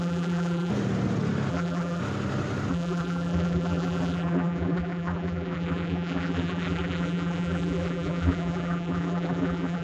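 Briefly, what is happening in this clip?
John Deere loader tractor's diesel engine running steadily, with a fainter whine above it that drifts up and down in pitch now and then.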